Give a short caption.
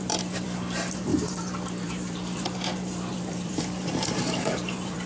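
Lego plastic pieces clicking and tapping irregularly as they are handled, over a steady low electrical hum.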